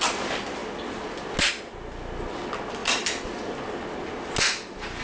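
Sharp metal clicks and snaps from a folding kick scooter's stem and handlebar latches as it is worked by hand. The two loudest snaps come about three seconds apart, with fainter clicks between them.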